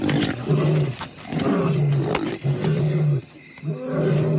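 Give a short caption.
Lions growling and snarling in a face-off between two males and a cornered young lioness.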